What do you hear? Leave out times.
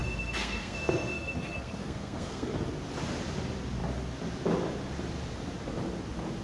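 Footsteps on the stone floor of a metro station entrance passage.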